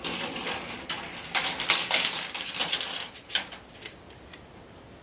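Thin sheet-metal ridge cap clattering and scraping against the ribbed metal roof panels as it is handled into place, a busy run of rattles and sharp ticks that dies away about four seconds in.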